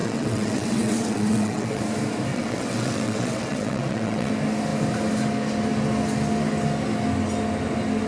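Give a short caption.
Passenger lift car travelling upward between floors: the steady running hum of the lift drive and car.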